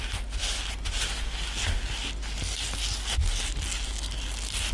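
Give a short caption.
Wire whisk beating egg yolks, sugar and rice starch in a glass bowl for pastry cream: repeated scraping, rustling strokes as the crumbly mix is worked into a thick paste. A few light knocks come through.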